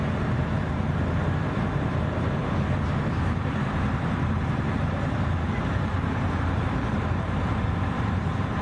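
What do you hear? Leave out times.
Old diesel railcar heard from inside the passenger cabin.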